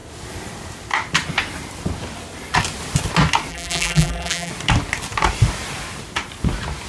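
Flat microfiber mop on a hardwood floor, making irregular light clicks and knocks as its head and swivel joint move over the boards.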